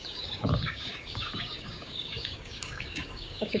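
Small birds chirping in the background, many short high chirps scattered throughout, with a single low thump about a second in.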